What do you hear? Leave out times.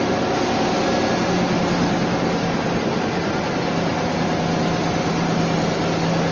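Scania L94 single-decker bus with a ZF automatic gearbox, heard from inside the saloon while driving: the engine runs with a whine whose pitch rises steadily as the bus gathers speed.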